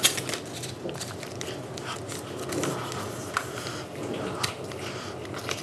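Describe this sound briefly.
A sheet of paper being folded and creased by hand: irregular crinkling and rustling, with scattered sharp little clicks as fingers press down the folds.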